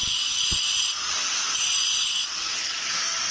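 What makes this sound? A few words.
angle grinder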